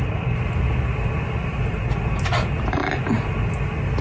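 Steady low room rumble with a faint soft rustle a little past halfway; a woman says 'all right' near the end.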